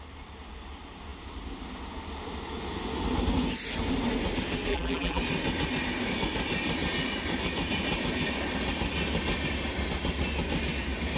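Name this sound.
passenger train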